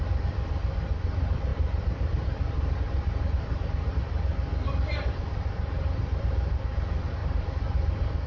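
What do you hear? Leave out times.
Amtrak Superliner passenger train rolling slowly through a station and coming to a stop, with a loud, steady low rumble throughout.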